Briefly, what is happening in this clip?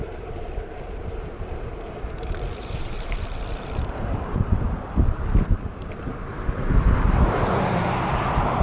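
Wind buffeting the action camera's microphone while riding a road bike, with gusty low rumble throughout.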